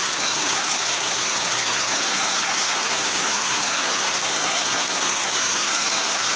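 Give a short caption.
Multi-head computerised embroidery machine running, its needle heads stitching at speed: a steady, even mechanical noise.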